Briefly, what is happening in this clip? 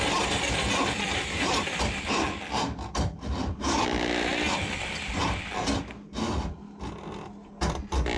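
Handheld power drum drain auger spinning its cable down a kitchen sink drain line clogged with grease.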